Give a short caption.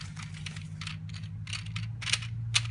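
Small plastic car pieces of a traffic-jam sliding-block puzzle clicking and clacking against each other and the plastic tray as they are picked up, slid and set down.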